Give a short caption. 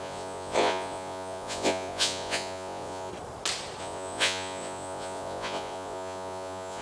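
Wood being chopped with an axe: sharp, irregular knocks and cracks, about seven strikes.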